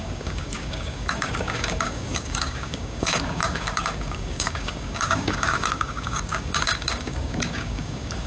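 Black PVC electrical tape being pulled off its roll and wound around spliced cable joints: faint, scattered crackles and clicks that start about a second in.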